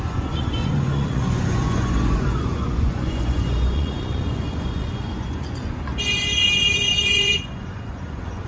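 Road traffic rumbling past on the street. About six seconds in, a vehicle horn sounds one steady blast of about a second and a half, louder than everything else, and cuts off sharply.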